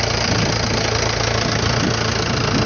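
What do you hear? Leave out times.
Vintage Fordson Major tractor's four-cylinder engine running steadily under load as it pulls a plough through stubble.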